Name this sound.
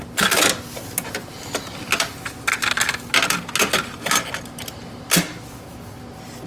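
plastic bag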